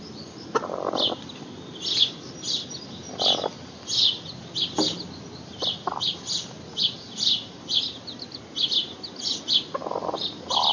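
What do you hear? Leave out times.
Hens and chicks dust-bathing.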